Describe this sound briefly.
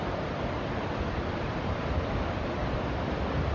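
Wind on an outdoor microphone: a steady rushing noise with an uneven low rumble.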